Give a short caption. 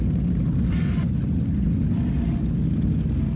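Can-Am Renegade XMR 1000R's V-twin engine idling steadily while the ATV sits in deep mud.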